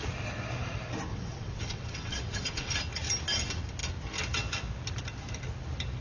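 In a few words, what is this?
hand tools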